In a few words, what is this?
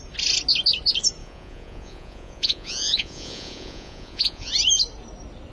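goldfinch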